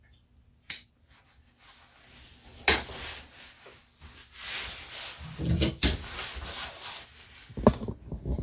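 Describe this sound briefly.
A single sharp click.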